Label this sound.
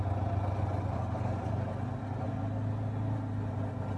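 motorcycle engine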